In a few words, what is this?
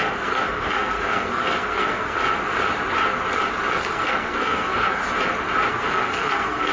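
ceiling fan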